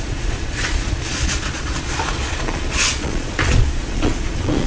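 Trading cards being slid and laid down on a desk mat: a handful of soft, brief swishes and rustles, the loudest about three seconds in, over a low steady hum.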